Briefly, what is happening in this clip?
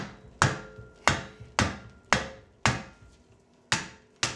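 Hand hammer striking red-hot steel on a cone mandrel in the anvil's hardy hole, opening up a forged eye.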